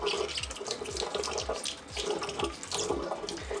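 Tap water running into an enamel sink while a toothbrush scrubs a small acrylic aquarium skimmer part under the stream, giving scratchy brushing and light plastic clicks over the flow, which dips briefly about halfway.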